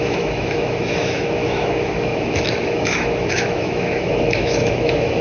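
Hot Cheetos being picked off a paper plate and eaten: short, scattered crackles and clicks, the sharpest a little over four seconds in, over a steady low hum.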